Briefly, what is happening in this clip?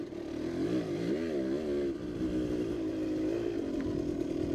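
2006 KTM 200 XC-W's two-stroke single-cylinder engine running as the bike is ridden along a trail, its pitch rising and falling continually with the throttle.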